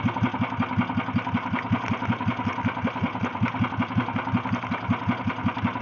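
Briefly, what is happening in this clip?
Small boat engine of an outrigger boat running steadily at idle, with an even, rapid chugging pulse.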